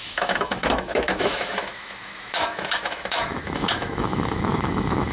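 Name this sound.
rustling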